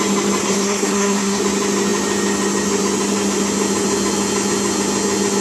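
Samsung front-loading washing machine running with a steady, even hum.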